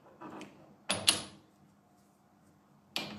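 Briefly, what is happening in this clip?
Steel lathe parts knocking and clinking together as a round steel locating disc is set into the bore of a top-slide mount on the cross slide. A few sharp metal clinks with a short ring.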